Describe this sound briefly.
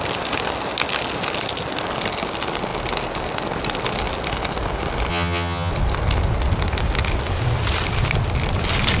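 Wood fire crackling faintly, with irregular sharp pops.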